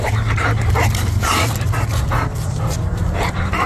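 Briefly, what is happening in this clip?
Dog panting in short, irregular breaths while walking on a leash, over a steady low rumble.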